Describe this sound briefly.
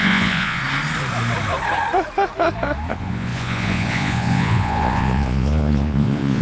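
Car engine revving up and down hard through tight manoeuvres, with tyres squealing and skidding on the tarmac.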